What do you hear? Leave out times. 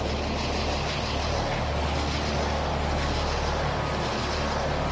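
A steady, dense rushing roar over a low droning hum, part of an electro-industrial soundtrack.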